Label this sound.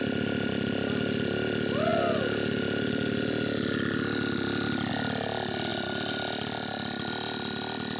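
chainsaw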